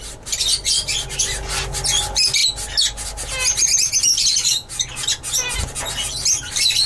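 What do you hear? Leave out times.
Zebra finches chirping in an aviary: a dense, continuous run of short, high-pitched calls with many quick clicks among them.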